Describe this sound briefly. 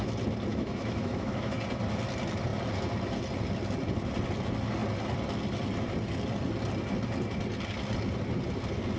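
Top Fuel dragsters' supercharged nitromethane V8 engines running at the starting line, with heavy wind on the microphone.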